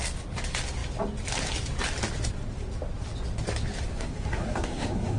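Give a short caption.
Newspaper wrapping crinkling and rustling in quick, irregular crackles as it is unfolded by hand.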